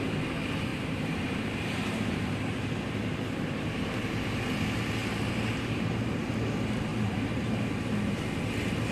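Car engine and tyre noise heard from inside the cabin of a vehicle driving up a hill road: a steady low hum with road rush.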